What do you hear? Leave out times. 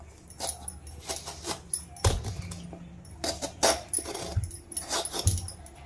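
Serrated vegetable peeler scraping the skin off a bottle gourd in quick, irregular strokes, with a few dull knocks in between.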